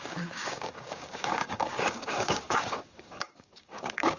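Close handling noise: irregular clicks, taps and crinkly rustles as small objects are moved about near the microphone. It eases off about two and a half seconds in, then a few more clicks come near the end.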